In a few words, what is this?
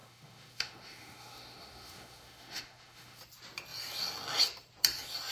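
file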